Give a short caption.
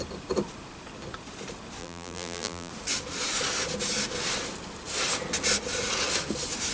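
A metal lathe chuck being turned and slid by hand on a plywood board: a couple of light knocks.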